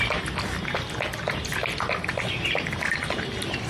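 Puppy eating: irregular sharp clicks and smacks of chewing and lapping, several a second.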